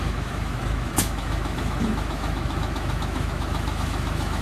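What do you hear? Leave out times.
Self-loading concrete mixer's engine running steadily while its hydraulic loading arm is worked.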